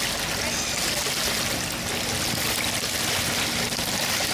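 Twin diesel engines of the Lake Constance passenger motor ship Graf Zeppelin giving a steady low hum as it comes into harbour, over a steady wash of water.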